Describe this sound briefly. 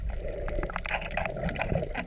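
Underwater sound picked up by a snorkeler's camera in its waterproof housing: muffled water movement with many short, sharp clicks and crackles scattered irregularly.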